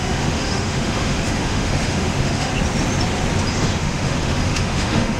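Inside a vehicle's cab driving on a wet gravel road: a steady low rumble of engine and tyres on gravel, with a few faint ticks.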